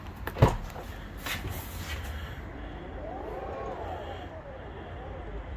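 Tesla Model X falcon wing door opening under power: a sharp click about half a second in, then the door motor whining, rising and falling in pitch as the door lifts, with a second, shorter whine near the end.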